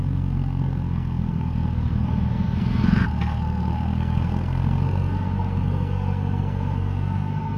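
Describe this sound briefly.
Diesel tractor engines running with a steady low engine note.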